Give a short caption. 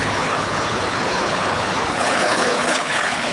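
Skateboard wheels rolling steadily over rough pavement, with a few sharp clacks of the board late on.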